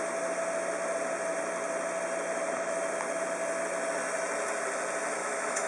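Electric motors of a Teletype tape transmitter group running with a steady hum, the tape reader idle after its tape has finished.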